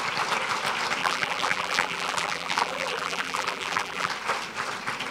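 Congregation applauding: a dense patter of many hands clapping, easing off slightly near the end.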